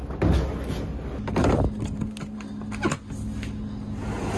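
Gear being loaded into a pickup truck bed: plastic totes and a tackle box knocking and scraping on the bed, three knocks in all, the loudest about one and a half seconds in. Under them runs the steady low hum of the truck idling.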